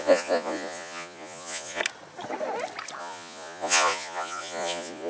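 Water splashing and trickling in a plastic tub with a baby sitting in it, with the sharpest splashes at the start and about three and a half seconds in.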